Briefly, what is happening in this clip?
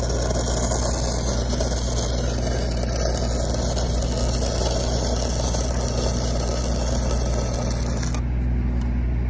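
Stick-welding arc crackling steadily as a root bead is run on a pipe joint, over the steady drone of an engine running.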